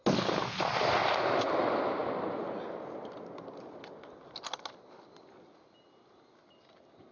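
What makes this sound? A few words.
rifle shot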